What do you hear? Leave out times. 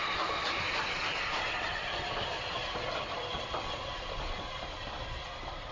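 Steam locomotive with a train.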